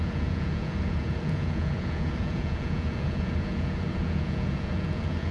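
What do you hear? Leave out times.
Steady cabin noise of a Boeing 787-8 airliner taxiing: a low rumble with a constant engine and air-system hum at taxi power, unchanging throughout.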